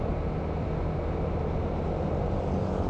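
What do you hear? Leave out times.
Yamaha motor scooter riding along a road: steady engine hum under a constant rush of wind and road noise.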